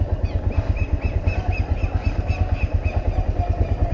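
Suzuki Yes 125's single-cylinder four-stroke engine running steadily at low revs as the motorcycle rolls slowly along. It is heard from a camera mounted on the bike, as an even, rapid putter.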